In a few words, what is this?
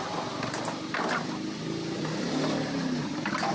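washing machine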